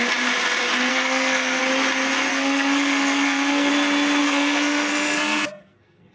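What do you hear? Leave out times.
Spoon clinking and knocking as the cooled fried masala is scraped into a steel mixer-grinder jar.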